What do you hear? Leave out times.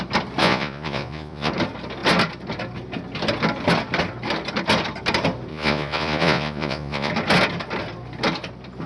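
JCB backhoe's diesel engine running steadily, under a dense, irregular crackle of clicks and knocks.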